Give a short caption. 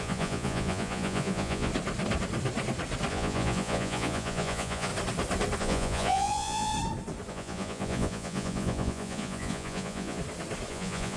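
Steam-hauled passenger train running, heard from an open carriage window: a steady rumble of the coaches and wheels on the track.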